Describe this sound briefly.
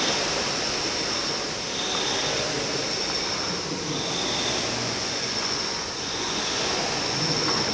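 Concept2 air-resistance rowing machine being rowed.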